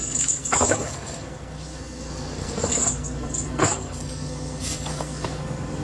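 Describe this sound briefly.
Chain and weighted net line clinking and rattling against the boat's rail as a gill net is hauled aboard, in irregular clatters, over a steady hum of the boat's machinery.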